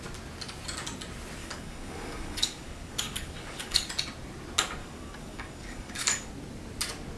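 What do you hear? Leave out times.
Irregular small metallic clicks and taps of a bolt and small wrench being worked while fastening the telescope's tube-ring clamp onto the equatorial mount.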